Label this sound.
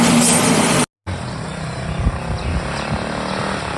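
truck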